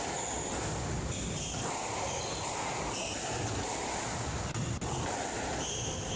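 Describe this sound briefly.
Loud, steady rumbling background noise with a constant hiss and scattered higher-pitched squeaks.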